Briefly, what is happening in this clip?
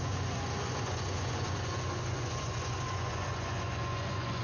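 A GE Dash 9-44CW diesel locomotive's air horn sounding the grade-crossing signal.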